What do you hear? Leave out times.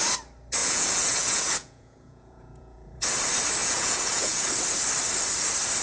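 Air compressor blow gun hissing in on-off blasts, blowing built-up dust out of an open desktop computer case.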